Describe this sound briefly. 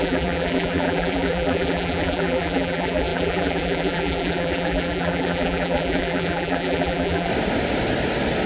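Steady rushing noise from a sleep noise track, perfectly even with no drops, clicks or changes. It is fullest in the low-middle range, with a narrow gap near 1 kHz.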